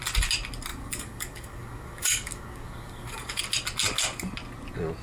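Clicks and clacks of a jammed 1911 CO2 blowback air pistol being handled and its magazine taken out to clear the jam, with one sharp metallic click a little over two seconds in and a few quicker runs of clicking near the end.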